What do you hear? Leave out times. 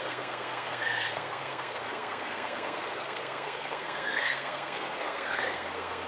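Shallow rocky stream running over stones, a steady babbling rush of water, with scattered short chirps above it.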